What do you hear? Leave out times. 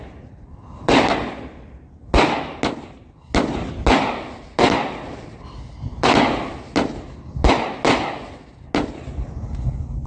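A 30-shot, 200-gram consumer firework cake firing.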